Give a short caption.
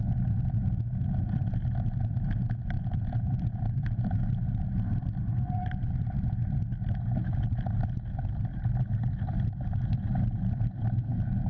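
Mountain bike rolling fast along a dirt trail, heard through a handlebar-mounted action camera: a steady low rumble of tyre noise, wind and camera shake.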